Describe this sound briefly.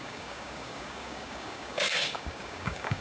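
Green bamboo poles clattering.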